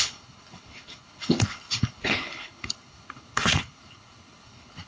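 Handling and movement noise: a few separate knocks, the loudest about three and a half seconds in, with soft rustling between them.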